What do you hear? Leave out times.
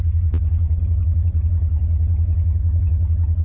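Powerboat engine running steadily at low cruising speed, a loud, even, deep drone.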